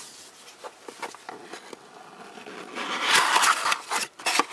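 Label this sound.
tissue paper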